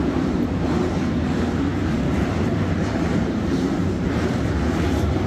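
Several 250cc four-stroke supercross bikes running around the track together, their engines revving up and down over one another in a steady, unbroken din.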